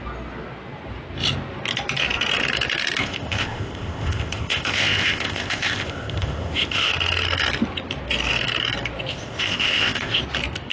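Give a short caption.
A small blade scraping along a slate pencil, shaving off powder. It comes in repeated bursts of rapid scratching strokes with short pauses between them.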